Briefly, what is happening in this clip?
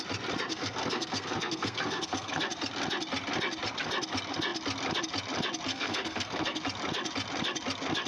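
Old stationary diesel engine with a large flywheel running steadily, belt-driving a centrifugal water pump; an even, fast mechanical beat.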